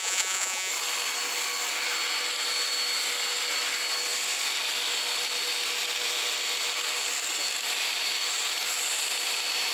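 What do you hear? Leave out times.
Black and Decker upright vacuum cleaner running steadily, a constant whine over a hiss.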